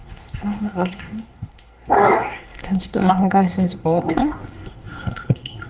Hoetmar, Germany - Sounds of a new home...